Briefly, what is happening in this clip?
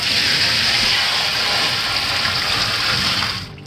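Kitchen tap running onto boiled baby potatoes in a stainless mesh strainer over a steel sink.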